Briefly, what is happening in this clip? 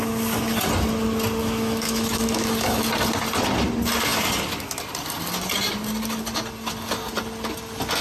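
Garbage truck running its hydraulic packer.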